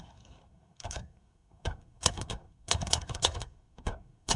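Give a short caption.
Manual typewriter being typed on.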